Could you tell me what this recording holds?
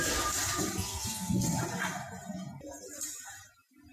Elevator, second floor
An elevator ride to second floor (to outside) in an Istanbul Metro (Subway).